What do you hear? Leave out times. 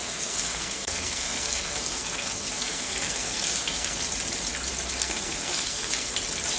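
Ripe plantain rounds frying in hot lard: a steady sizzle with fine crackling.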